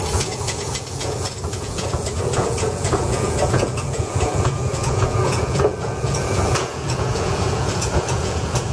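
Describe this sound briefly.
LMS Royal Scot class steam locomotive 46100 'Royal Scot' passing slowly at close range. Steam hisses, and its wheels and motion make many sharp clicks.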